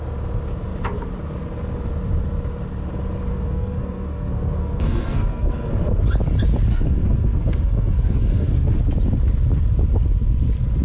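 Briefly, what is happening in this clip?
Wind buffeting the microphone aboard a small sailboat.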